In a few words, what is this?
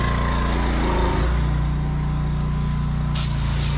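pressure washer engine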